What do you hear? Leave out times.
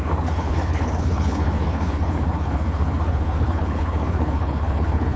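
Wind buffeting the microphone in a steady low rumble, mixed with passing road traffic.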